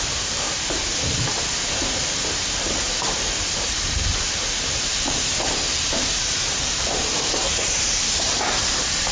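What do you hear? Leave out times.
Steady background hiss.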